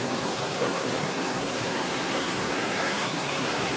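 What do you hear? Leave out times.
Stream water rushing and babbling steadily over rocks.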